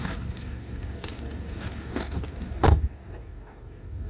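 Mini Cooper 1.6 petrol engine idling steadily, with a car door slammed shut in one heavy thump about three seconds in.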